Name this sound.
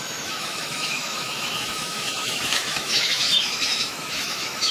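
forest ambience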